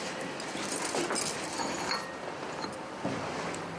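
Light clinks of a small china coffee cup being handled, a few of them about one to two seconds in, over quiet room tone.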